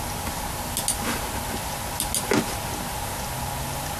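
Sharp computer clicks: a quick pair about a second in, another pair just after two seconds, then one louder click or knock right after. These are clicks from selecting photos and applying an auto-fix in editing software.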